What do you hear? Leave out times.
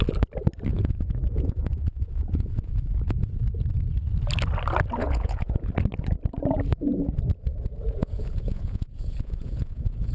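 Water moving around a swimmer, heard with the microphone underwater in a lake: a heavy low rumble with gurgling.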